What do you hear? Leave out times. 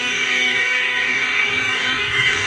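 Two-stroke Ski-Doo snowmobile engines at wide-open throttle.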